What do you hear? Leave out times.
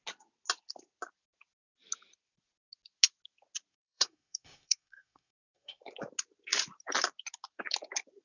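Rustling and crackling of leaves and branches brushing against a climber and his gear as he descends on a rope through understory bushes.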